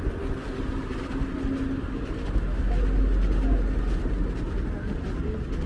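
City street traffic: cars running along the road beside the sidewalk, a steady low rumble that grows louder about two and a half seconds in.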